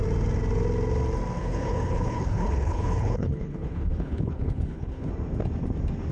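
Yamaha XT1200Z Super Ténéré's parallel-twin engine running at road speed, with wind rumbling on the microphone. About halfway through the sound changes abruptly: the steady engine hum gives way to a rougher, windier rumble.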